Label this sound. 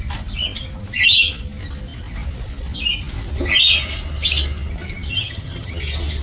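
lovebird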